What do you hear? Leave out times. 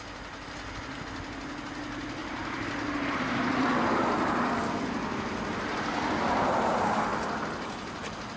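A train approaching from far down the line.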